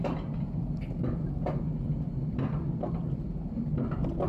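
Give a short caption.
Alpine coaster car being hauled up the lift section of its track.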